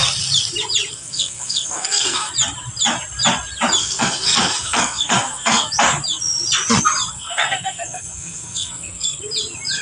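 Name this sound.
goat grazing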